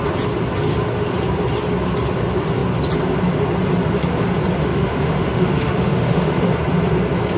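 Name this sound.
grain mill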